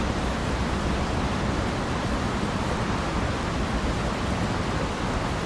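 Steady, even rushing noise with a low rumble underneath, unchanging throughout, with no distinct events.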